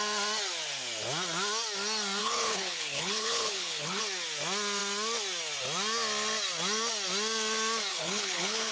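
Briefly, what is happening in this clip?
Husqvarna 560 XP two-stroke chainsaw cutting wood at full throttle, its pitch wavering up and down as the chain loads and frees in the cut.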